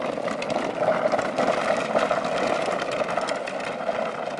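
Green Machine drift trike's hard plastic wheels rolling over rough, gritty tarmac: a steady grinding noise full of fine crackle.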